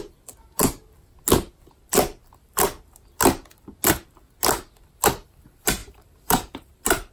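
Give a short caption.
Clay slime made from play dough being worked by hand, with sticky squishing and crackling as it is kneaded and stretched.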